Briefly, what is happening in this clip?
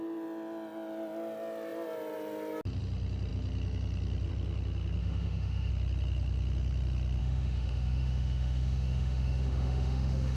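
Propeller aircraft engine running at a distance.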